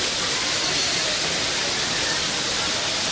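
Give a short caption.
Steady rushing noise of a restaurant kitchen with kebab skewers cooking over a charcoal grill.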